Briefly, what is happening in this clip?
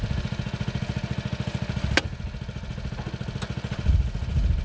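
Small engine of an Easi-Loader micro-dumper running steadily.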